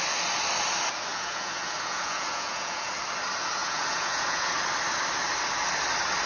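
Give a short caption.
Redroad V17 cordless vacuum cleaner running with a steady, even whooshing hiss.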